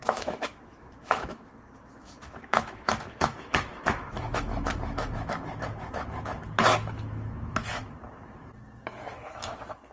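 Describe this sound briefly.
Knife chopping on a plastic cutting board.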